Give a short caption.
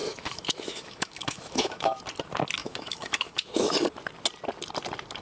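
Close-miked mouth sounds of a person eating braised soft-shell turtle: wet chewing, lip smacks and sucking slurps.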